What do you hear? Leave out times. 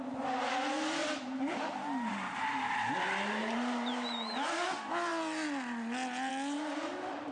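Porsche 911 GT3 rally cars' naturally aspirated flat-six engines at full throttle.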